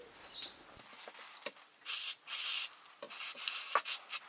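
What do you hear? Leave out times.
Small metal carburettor parts clicking and tapping as they are handled and set down on the bench.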